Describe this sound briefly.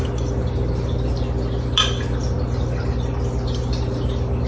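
Metal measuring spoon working water out of a glass measuring cup into a muffin tin: mostly quiet.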